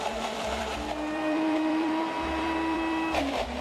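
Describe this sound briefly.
Alton high-powered blender crushing a jar full of ice with avocado, honey and milk.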